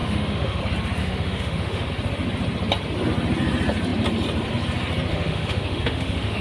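Yamaha Aerox 155's single-cylinder, four-valve engine idling steadily at about 1500 rpm, running smooth with no rattle now that the worn camshaft bearing in the cylinder head has been replaced. A few faint clicks are heard over it.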